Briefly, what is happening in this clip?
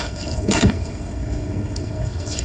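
Irregularly spaced sharp clicks and light knocks, about eight of them.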